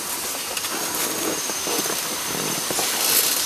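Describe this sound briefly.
Sumatran elephant moving through dense rainforest undergrowth, with low, purring rumbles now and then. Behind it runs a steady high drone of jungle insects.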